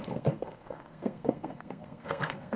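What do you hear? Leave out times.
Black bear cubs scrambling and wrestling on a corrugated plastic culvert pipe: irregular knocks, scratches and scuffles, coming in busy clusters.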